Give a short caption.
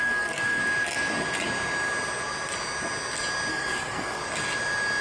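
A hand scraper scraping out the gouge in a plastic boat hull in short strokes.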